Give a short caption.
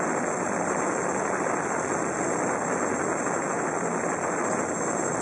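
GAUI QuadFlyer 330X quadcopter's electric motors and propellers in flight, heard from the camera it carries: a steady whir with a thin high whine above it.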